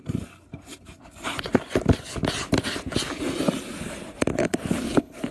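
Cardboard scraping and crackling, with many irregular clicks and rustles, as a cat works its head through a torn hole in a box. The sound cuts off suddenly near the end.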